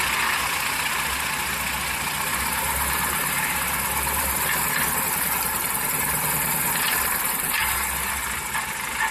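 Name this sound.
light aircraft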